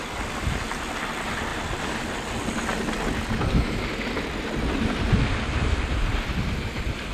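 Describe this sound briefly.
Electric mountain bike's knobby tyres rolling and crunching over a dirt road, with a steady low rumble and wind rushing over the microphone.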